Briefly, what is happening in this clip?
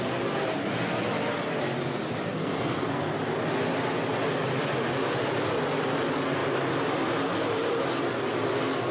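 Several UMP dirt modified race cars' V8 engines running together on the dirt oval, a loud steady drone.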